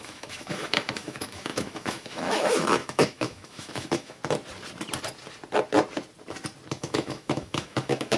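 Zipper on a fully packed Tigernu T-B3143 backpack being pulled closed in several short runs of fine rapid clicking, with brief pauses between pulls.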